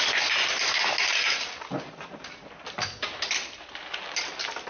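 Clattering and knocking of a steel-tube truck camper frame and its wooden floor panels being handled. Dense clatter for the first couple of seconds gives way to a few separate knocks.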